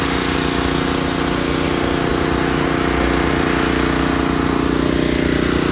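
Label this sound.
generator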